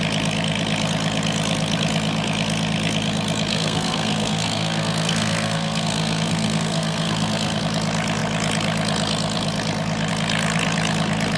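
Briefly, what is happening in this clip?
The Allison V-1710 V12 engine of a restored Ilyushin IL-2 Sturmovik idling steadily on the ground during an engine run.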